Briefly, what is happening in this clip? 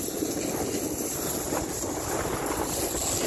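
Wind rushing over the microphone together with a snowboard's base hissing and scraping as it slides and carves through soft snow.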